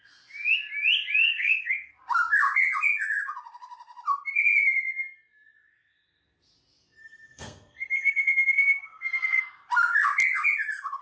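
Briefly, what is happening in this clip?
White-rumped shama singing: two long phrases of rapid, sweeping whistled notes with fast trills, separated by a short pause.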